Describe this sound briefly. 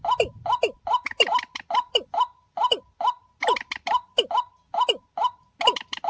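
Lure recording of paddy-field rails calling in a rapid, unbroken series.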